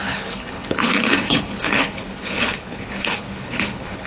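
A mouthful of smoothie bowl with granola being chewed, with short crunches every half second or so and one sharp click about one and a half seconds in.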